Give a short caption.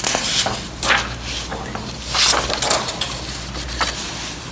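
Paper pages of a printed booklet being turned by hand.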